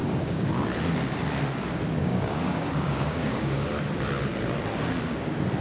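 Racing ATV engines revving on a motocross track, heard as a loud, unbroken drone of several engines blended with a rushing noise.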